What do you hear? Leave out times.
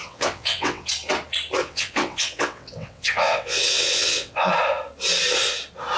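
Close-miked eating of spicy instant ramen: long, loud slurps of noodles and broth.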